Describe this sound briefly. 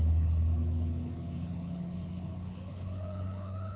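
Fire truck's diesel engine accelerating away, its pitch climbing.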